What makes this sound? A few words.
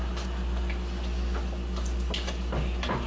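spoon stirring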